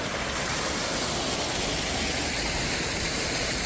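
Steady rushing splash of a paddlewheel aerator churning fish-pond water.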